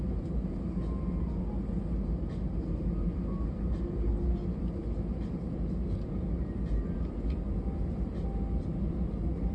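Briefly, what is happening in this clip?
Cabin noise inside an Airbus A320 after landing: the engines give a steady low rumble with no rise or fall.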